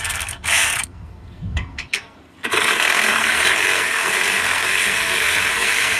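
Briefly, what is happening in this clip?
A 3/8-inch 12-volt cordless ratchet wrench spinning a brake caliper bolt loose.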